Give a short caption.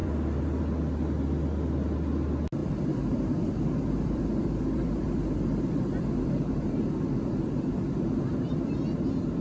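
Steady cabin noise of a Boeing 737-700 airliner in flight, heard at a window seat over the wing: a loud, even rush of airflow over the CFM56 engine drone.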